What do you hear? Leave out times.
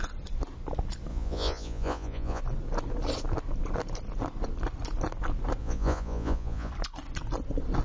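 Close-miked biting and chewing of a frozen ice treat: a dense run of crisp cracks and crunches as the ice breaks between the teeth.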